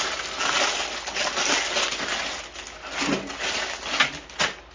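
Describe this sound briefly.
Plastic bags of LEGO pieces crinkling as they are picked up, shuffled and laid out on a table, with a few sharp clicks among the rustling.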